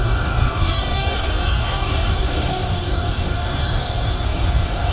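Several RC model airplanes flying overhead, their motors and propellers whining together at different pitches that drift slowly up and down. Under them runs a steady low rumble of wind on the microphone.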